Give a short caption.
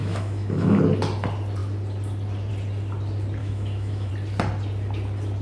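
Two corgis playing tug-of-war with a sneaker and its lace on a wooden floor.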